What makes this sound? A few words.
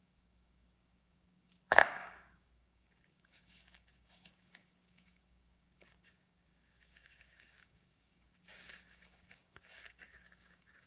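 coin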